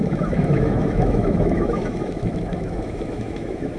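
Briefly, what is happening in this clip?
Scuba diver breathing through a regulator underwater.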